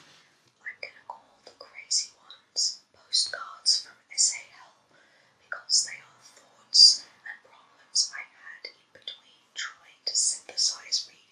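A woman whispering in short phrases broken by brief pauses.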